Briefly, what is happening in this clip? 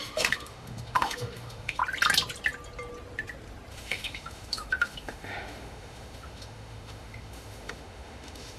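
Water dripping and splashing into a bowl of ice water as a cloth bundle of freshly made butter is dipped and squeezed out over it, rinsing the butter.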